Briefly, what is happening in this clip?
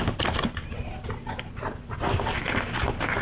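Small folded paper pocket timetables being handled.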